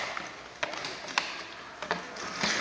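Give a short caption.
A plastic powdered-milk bag crinkling and rustling as it is handled.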